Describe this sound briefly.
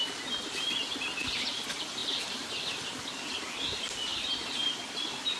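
Wild birds chirping and calling continually in the forest, many short overlapping notes.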